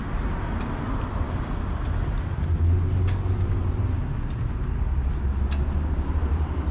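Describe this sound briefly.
Road traffic: a steady hiss of passing vehicles.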